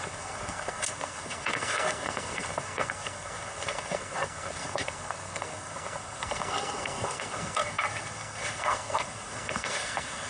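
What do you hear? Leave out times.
Plastic under-dash trim panel of a 2013 Chrysler Town & Country being handled and pressed into place.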